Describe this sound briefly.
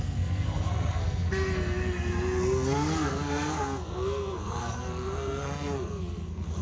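Side-by-side UTV engine running with a deep steady drone, its pitch wavering up and down with throttle changes.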